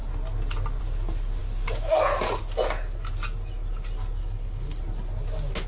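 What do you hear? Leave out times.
Metal spoon stirring mutton and rice in a large aluminium pot, with light scrapes and clinks against the pot over a steady low hum.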